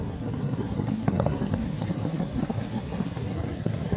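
Falcon 9 first stage's nine Merlin engines burning through Max Q: a steady low rumble with faint crackling. The engines are throttled back at this point for the period of highest aerodynamic pressure.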